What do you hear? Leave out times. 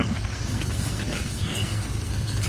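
Horses at a fence chewing corn husks, with faint crunching and ticking, and a few short, high bird chirps over a steady low hum.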